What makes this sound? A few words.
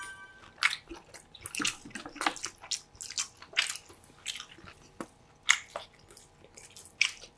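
eating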